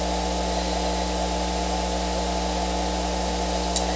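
Steady electrical mains hum with a faint hiss behind it; a single faint click about four seconds in.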